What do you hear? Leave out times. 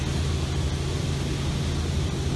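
Helicopter in flight heard from inside the cabin: a steady low drone of engine and rotor.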